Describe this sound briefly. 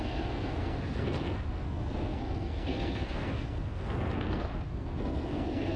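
Wind buffeting an action camera's microphone at speed.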